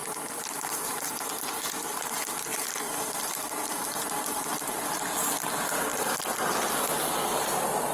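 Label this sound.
handling noise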